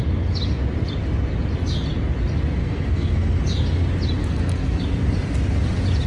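Steady low rumble of street traffic with birds chirping over it: short, falling chirps repeating about every half second.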